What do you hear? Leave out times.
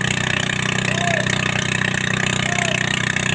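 Engine of heavy construction machinery running steadily, with no change in pitch or load.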